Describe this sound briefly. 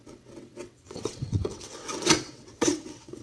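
A cardboard figure box being slit open with a hobby knife and handled.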